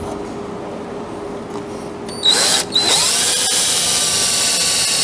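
Cordless drill boring a hole through a cedar leg with a twist bit. It starts about two and a half seconds in with a short burst, stops for a moment, then spins up again and runs with a steady whine.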